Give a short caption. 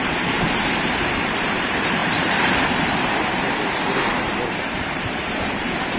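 Sea surf washing steadily, with wind blowing on the microphone.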